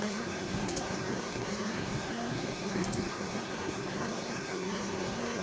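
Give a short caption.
Steady room tone: a low hum and hiss such as computer fans give, with about five or six faint mouse clicks spread through it.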